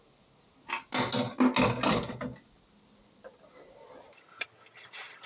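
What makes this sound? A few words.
scraping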